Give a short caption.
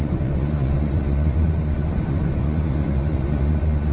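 Boeing 737-800's CFM56-7B turbofan engines and rushing airflow heard inside the cabin in flight: a steady, loud drone, heaviest at the low end, with faint steady whining tones over it.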